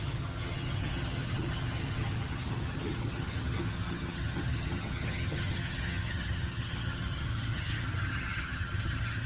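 VIA Rail passenger train passing close by, its trailing GE P42DC diesel locomotive's engine running with a steady low sound over wheel noise on the rails, easing slightly toward the end.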